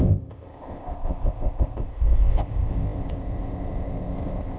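A heavy thump in the cab of a 1989 Chevrolet K1500 pickup, then the truck's engine comes up to a steady low idle about two seconds in.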